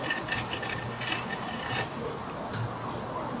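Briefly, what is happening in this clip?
Hand carving gouge cutting into walnut: faint scraping and small clicks in clusters.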